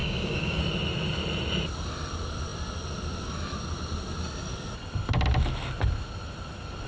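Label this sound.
towel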